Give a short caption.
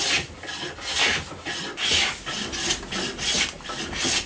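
Hand plane shaving down the edge of a wooden handle blank in rapid repeated strokes, each a short rasping swish of the blade taking off a curl of wood, to cut a taper.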